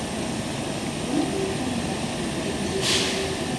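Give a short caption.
Standing JR 225-5000 series electric train, doors open.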